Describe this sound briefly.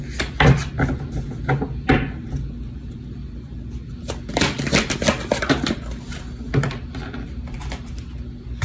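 Cards being handled, flipped and laid down on a tabletop.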